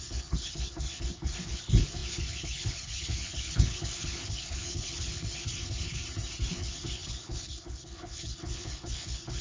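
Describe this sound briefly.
Steel edge of a CCK Chinese cleaver stroked back and forth on a whetstone, a continuous scraping rub with a few sharper knocks along the way.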